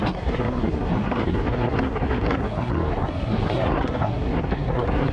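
EMU local train running at speed, its rumble under heavy wind buffeting on the camera microphone: a loud, steady rushing noise.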